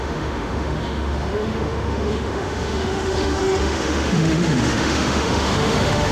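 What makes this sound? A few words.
traffic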